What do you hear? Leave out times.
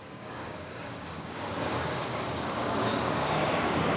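Military jet landing.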